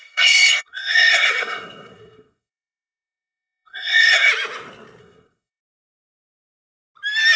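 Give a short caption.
Animal calls.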